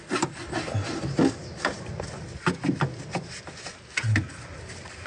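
A thick paintbrush scrubbing and dabbing primer onto the metal of a car's wheel well, in irregular rubbing strokes with a few sharper knocks.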